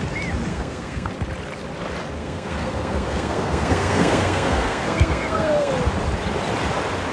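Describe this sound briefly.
Surf washing onto a sandy beach.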